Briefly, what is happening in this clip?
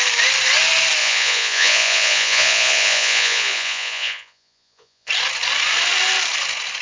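Newly fitted brushless motor and gear drivetrain of a Tamiya Gravel Hound RC buggy spinning the wheels freely off the ground, throttled up and down on the transmitter during its first test run. A whirring whine whose pitch rises and falls over and over, in several long spells with brief stops between them.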